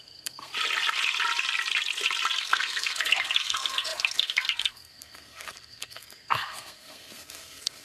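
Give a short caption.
Hot oil sizzling in a wok.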